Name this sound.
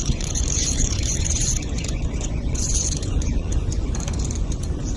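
fishing reel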